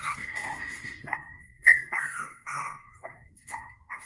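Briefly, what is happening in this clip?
A litter of five-week-old Jack Russell Terrier puppies whining and whimpering in many short, high calls, often overlapping, with brief lulls a few times.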